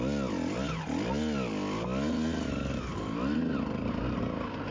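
Kawasaki KX125's single-cylinder two-stroke engine revving up and down several times, its pitch rising and falling with each blip of the throttle as the dirt bike is ridden over rough rock.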